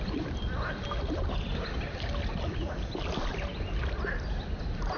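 Shallow river water splashing and trickling around a hooked chub as it is played on the line, with many small ticks and a low rumble underneath.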